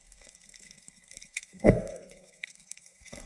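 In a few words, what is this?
water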